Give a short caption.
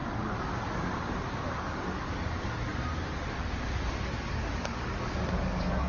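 Steady road traffic noise.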